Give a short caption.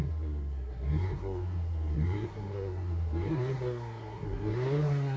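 Peugeot RCZ R's turbocharged 1.6 THP four-cylinder revved repeatedly at a standstill through its twin exhausts.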